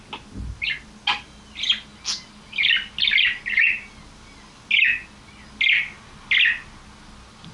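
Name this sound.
budgie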